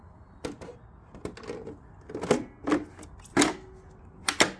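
EGO 56V 12 Ah battery pack being fitted into the mini bike's battery bay: a run of uneven knocks and scrapes as it goes in, ending about four and a half seconds in with the loudest sharp click as it is pressed down and seats.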